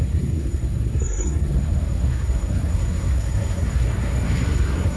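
Classic cars driving past one after another, their engines making a steady deep running sound.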